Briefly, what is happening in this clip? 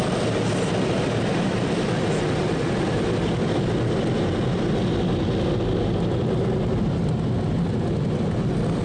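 Automatic car wash's profiling onboard dryer blowing air over the car, a loud steady rushing noise heard from inside the car's cabin as it drives the water off the glass.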